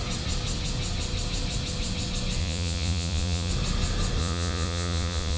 Ln., Museum Rd., Bali Dist. - In the parking lot
In the parking lot, Close factories, Cicadas cry, Hot weather
Sony PCM D50+ Soundman OKM II
4 July 2012, 13:15